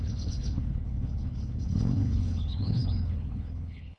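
Motorcycle engine running as the bike approaches, with birds chirping over it. The sound cuts off abruptly about four seconds in.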